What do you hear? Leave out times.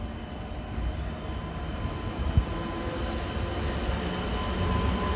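WAP-7 electric locomotive hauling passenger coaches, running with a low rumble and a steady electric hum, growing louder as it draws near.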